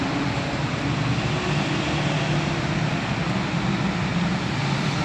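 Steady background hum and hiss, constant throughout, with no distinct knocks or clicks.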